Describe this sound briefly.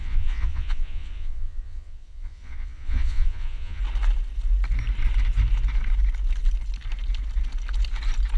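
Wind buffeting the microphone as a Specialized Enduro Elite full-suspension mountain bike runs fast down a dry dirt trail, with steady tyre noise on dirt and stones and the bike clattering over bumps.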